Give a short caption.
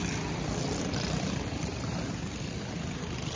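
A pack of racing go-kart engines running as the karts pull away from the grid, the sound slowly fading as they move off.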